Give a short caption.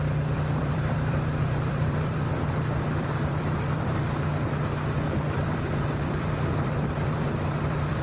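Honda CTX700N motorcycle's parallel-twin engine running steadily at highway cruising speed, around 65 mph, with a low steady hum under a continuous rush of wind and road noise.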